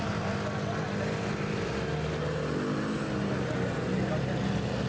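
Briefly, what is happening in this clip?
A motor vehicle's engine running steadily close by, its low hum shifting in pitch a few times, over street traffic noise, with people talking.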